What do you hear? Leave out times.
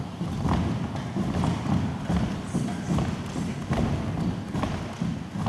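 Satin pointe shoes knocking and tapping on a wooden studio floor as a dancer moves on her toes, a quick, uneven patter of hard knocks from the stiffened shoe boxes.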